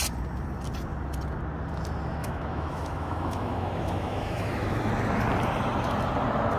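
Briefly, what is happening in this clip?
Street traffic on a busy road.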